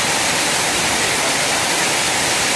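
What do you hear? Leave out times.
Water pouring over a small weir and rushing downstream in a fast current: a loud, steady, even rush with no changes.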